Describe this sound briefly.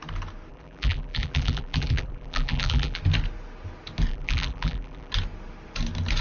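Typing on a computer keyboard: short, irregular bursts of keystrokes with brief pauses between them.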